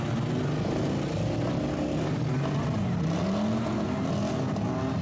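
Demolition derby cars' engines running loudly and revving, several engines overlapping, their pitch dipping about three seconds in and climbing again.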